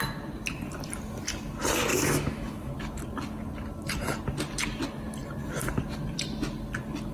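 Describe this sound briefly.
Close-up sounds of someone eating noodle soup: chewing, with many small clicks and clinks of wooden chopsticks and a metal spoon against a ceramic bowl.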